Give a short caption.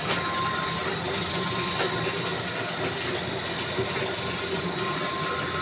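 Automatic fabric rolling machine running steadily: a continuous mechanical clatter with a steady whine, broken by a few sharp clicks.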